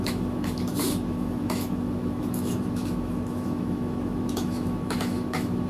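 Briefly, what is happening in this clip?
Metal spoons and forks clinking and scraping against ceramic plates and a soup bowl while eating, in scattered irregular clicks, over a steady low hum.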